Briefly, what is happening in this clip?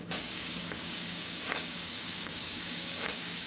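A faint low hum with a few small clicks.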